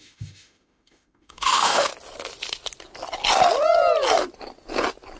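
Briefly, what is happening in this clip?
Close-up sounds of a person biting and chewing a braised chicken foot (adobo), wet crunching at the skin and cartilage.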